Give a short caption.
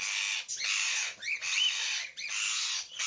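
Ringneck parakeets squawking and calling, with wing flapping.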